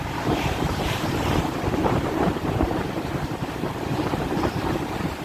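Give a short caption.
Steady road and wind noise from a moving vehicle, with louder swells several times as motorcycles pass close by.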